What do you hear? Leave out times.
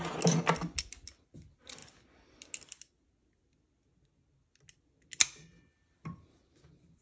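Heavy-gauge silver chain clicking and rattling, link against link, as it is handled and twisted by hand to form curb chain, one end held in a bench vise.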